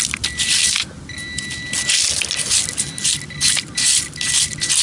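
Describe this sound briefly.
Handheld metal-detecting pinpointer giving a steady high-pitched beep with a few short breaks as its probe is held over a buried target among beach pebbles. Sharp scrapes and clicks of the probe against the stones are the loudest sounds.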